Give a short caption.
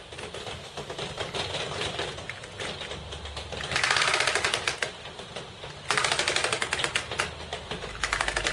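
Commodore Amiga A500 keyboard being typed on, its keys pressed in quick succession to test that each one registers after the keyboard controller chip was replaced. It is a dense run of clacking keystrokes.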